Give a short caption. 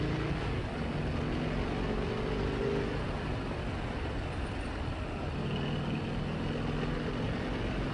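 Harley-Davidson Heritage V-twin running under way with wind noise on the fender-mounted microphone; the engine note climbs and drops as the rider works the throttle.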